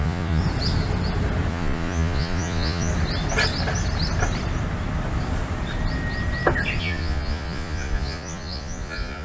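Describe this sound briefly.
Forest birds chirping and calling repeatedly in short bursts over a steady low rumble.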